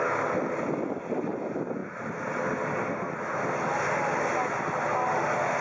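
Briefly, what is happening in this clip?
ATR 72-500's twin Pratt & Whitney PW127 turboprop engines running at taxi power.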